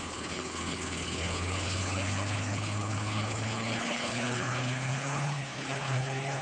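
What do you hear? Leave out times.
A first-generation Kia Sportage's engine working under load as it pushes through deep mud ruts.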